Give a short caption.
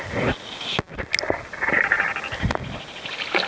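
Underwater sound picked up by a waterproof compact camera's built-in microphone: a crackling hiss broken by three sharp knocks.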